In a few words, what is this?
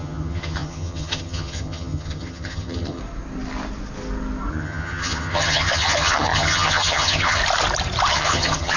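boiling water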